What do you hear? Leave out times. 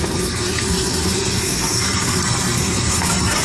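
Thin stream of running water pouring and splashing steadily over a white-faced capuchin monkey drinking from it.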